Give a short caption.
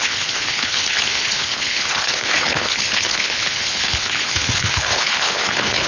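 Steady rain falling on a surface.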